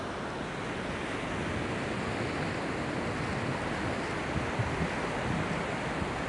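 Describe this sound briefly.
Ocean surf breaking and washing up a sandy beach in a steady rush.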